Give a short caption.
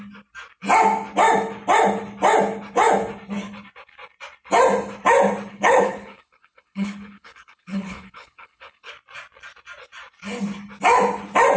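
A large dog panting hard.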